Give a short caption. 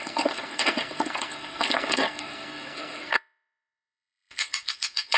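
Hammer strikes on steel as the nails and screws in an old axe's handle wedge are driven out.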